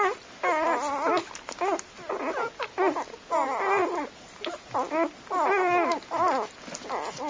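Five-day-old kelpie puppies nursing, giving a run of short, wavering squeaks and whimpers one after another, about one or two a second.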